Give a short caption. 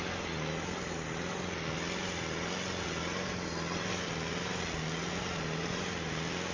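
Mahindra Arjun 605 DI tractor's four-cylinder diesel engine running hard under heavy load, dragging a disc harrow. Its pitch holds steady with a slight waver.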